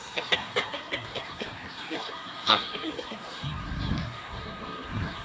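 Chickens clucking softly, with scattered light ticks and one sharp click about halfway through, and low rumbles in the last two seconds.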